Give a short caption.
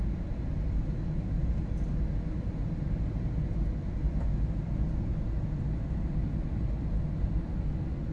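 Jet airliner cabin noise heard from inside the cabin during descent: a steady, even, low rumble of engines and rushing air.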